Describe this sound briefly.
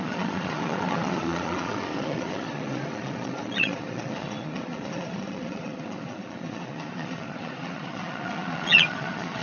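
Budgerigars chittering faintly over a steady low background hum.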